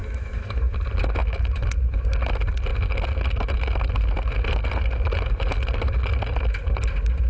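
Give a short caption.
Dirt-track race car's engine running hard, heard from inside the caged cockpit, with deep rumble and frequent clunks and rattles from the car over the rough track. The level dips briefly a few times and comes back up.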